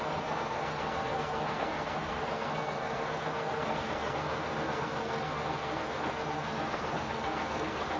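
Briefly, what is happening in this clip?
Tractor engine running with its PTO driving a rear-mounted finishing mower, with the gearbox, V-belts and blades turning steadily on a test run with newly fitted belts.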